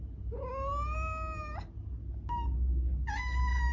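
Domestic cat meowing: a long drawn-out meow rising slightly in pitch, a brief chirp-like call, then another long meow starting about three seconds in.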